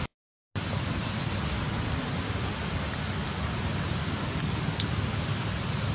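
Steady low rumble of outdoor background noise with a thin, steady high-pitched whine over it, cutting out completely for about half a second near the start.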